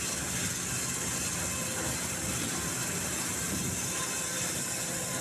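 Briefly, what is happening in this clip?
Sawmill log carriage and saw running while sawing a maçaranduba log, a loud steady machine hum.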